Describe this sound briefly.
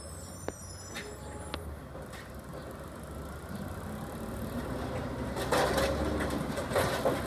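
Garbage truck collecting yard waste: its diesel engine runs and revs.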